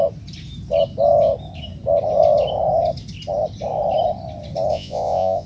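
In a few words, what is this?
dove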